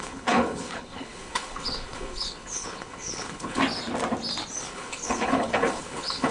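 Small birds chirping over and over in the background, while racks of raw pork ribs are handled and laid on a smoker's metal grill grate, giving a sharp knock about half a second in and a few softer knocks after it.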